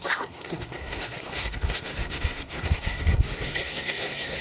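Water sloshing and splashing irregularly as a soaked backpack is pushed about and lifted in a sink of water.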